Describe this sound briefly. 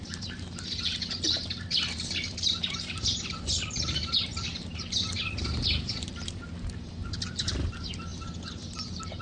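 A flock of Eurasian tree sparrows chirping.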